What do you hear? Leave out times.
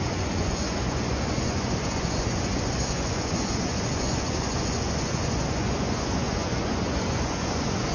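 Steady rushing of a large waterfall: a dense, even noise from deep rumble up to hiss, holding one level throughout.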